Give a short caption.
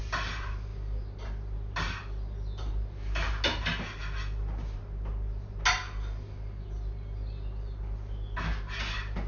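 Intermittent clinks, clatters and scrapes of a knife and plates as freshly baked cookies are lifted off a tray onto a plate, in several short bursts over a steady low hum.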